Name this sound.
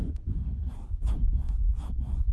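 rubbing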